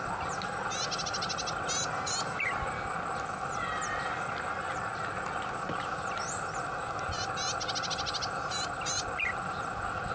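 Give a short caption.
Golden-headed cisticola singing.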